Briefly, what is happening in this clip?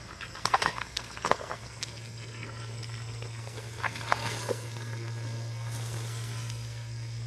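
A Bernese Mountain Dog wading through a shallow stream, with water sloshing and splashing around its legs and body in irregular bursts.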